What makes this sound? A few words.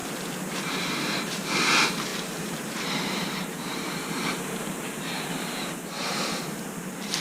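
plastic wrap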